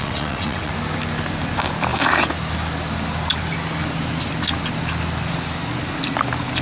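A motor running steadily with a low hum, with a short rustle about two seconds in and a few sharp clicks after it.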